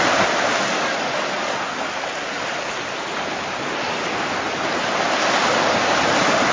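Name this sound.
ocean waves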